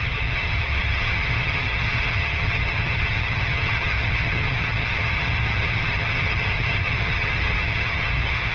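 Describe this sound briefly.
Car driving at road speed, heard from its hood: a steady rush of wind and tyre noise with a low rumble underneath.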